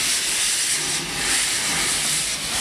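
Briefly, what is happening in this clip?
Narrow-gauge Victorian Railways NA-class 2-6-2T steam tank locomotive 12A moving off slowly. Loud steam hisses from its open cylinder drain cocks, with chuffs from its exhaust at an uneven beat.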